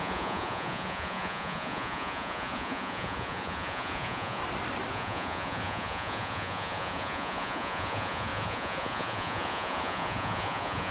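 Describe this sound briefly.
Small river's water rushing over a low step into a pool, a steady even rushing noise.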